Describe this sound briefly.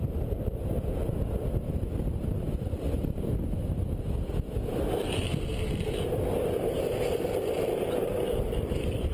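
Steady loud rush of wind on the microphone together with longboard wheels rolling over asphalt at downhill speed.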